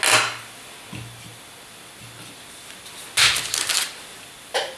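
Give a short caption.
Wooden-handled brush and spatula being handled and set down on a hard work board: a few sharp clicks and knocks.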